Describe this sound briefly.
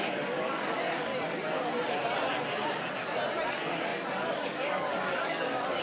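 Crowd chatter: a roomful of people talking at once in pairs and small groups, a dense and steady hubbub of overlapping conversations.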